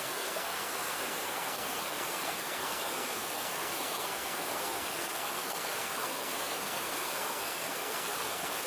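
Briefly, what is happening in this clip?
Running water: a steady, unbroken rush with no pauses or distinct splashes.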